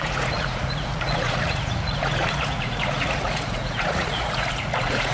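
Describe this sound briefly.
Water running and trickling.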